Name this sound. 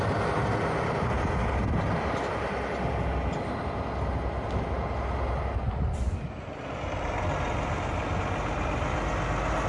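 truck engine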